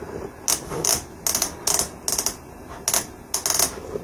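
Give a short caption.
Outside micrometer being closed onto a steel engine shaft: faint, short metallic clicks from the thimble's ratchet and the tool against the shaft, coming in small irregular clusters as the measurement is taken.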